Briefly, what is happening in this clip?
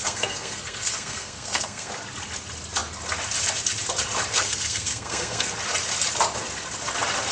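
Laundry being scrubbed by hand in a plastic basin of water: irregular sloshing, splashing and wet rubbing of fabric.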